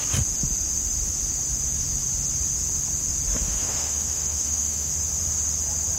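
Insects trilling steadily at a high pitch, with a couple of faint soft knocks.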